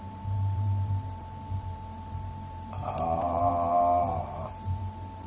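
A man's voice humming one drawn-out "hmm" while thinking, starting about two and a half seconds in and lasting nearly two seconds, over a faint steady electrical whine.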